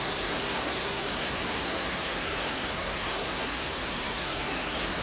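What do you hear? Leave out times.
Steady rain falling, an even hiss that slowly eases a little in level.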